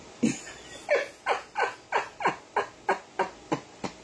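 A man laughing out loud in a steady run of about eleven short "ha" bursts, roughly three a second, each dropping in pitch, starting about half a second in.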